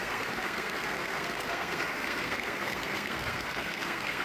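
Theatre audience applauding steadily, a dense, even clapping.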